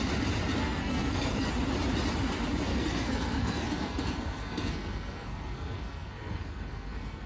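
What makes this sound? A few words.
train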